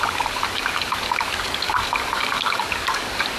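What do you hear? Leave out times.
A metal spoon clinking and scraping around a stainless steel camp cup as cocoa powder is stirred into hot water.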